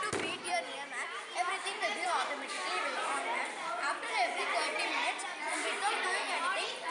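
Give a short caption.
Many voices talking at once, children's among them, echoing in a hall.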